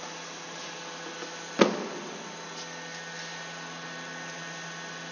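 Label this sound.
welding machine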